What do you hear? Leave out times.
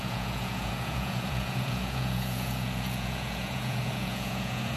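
Massey Ferguson tractor diesel engines running steadily under load, pulling a trolley heavily loaded with sugarcane across a field.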